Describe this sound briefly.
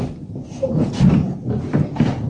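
Dishes and kitchen utensils clattering as they are handled on a counter.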